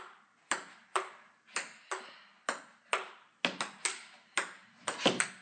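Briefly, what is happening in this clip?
Table tennis rally.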